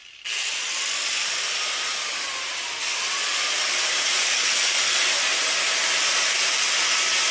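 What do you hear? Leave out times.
Power grinder cutting through a steel wire grate, throwing sparks.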